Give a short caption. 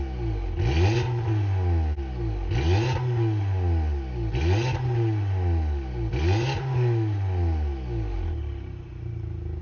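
Porsche Macan 2.0T's turbocharged four-cylinder engine revved again and again through an aftermarket stainless turboback exhaust with catalytic downpipe.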